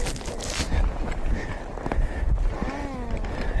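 Footsteps pushing through tall dry grass, with irregular low thuds and the rustle of stems brushing past. A faint voice is heard briefly near three seconds in.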